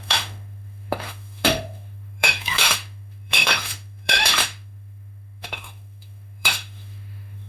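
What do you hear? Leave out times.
A metal spoon clinking and scraping against a ceramic plate and a glass mixing bowl as chopped vegetables are tipped into beaten eggs: a string of sharp clinks and short scrapes in uneven runs, one clink ringing briefly. A steady low hum runs underneath.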